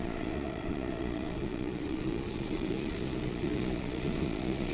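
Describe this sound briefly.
Athens Metro Line 3 train running through a tunnel, heard from inside the carriage.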